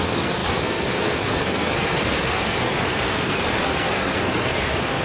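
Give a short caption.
Small waterfall pouring over rocks into a shallow pool.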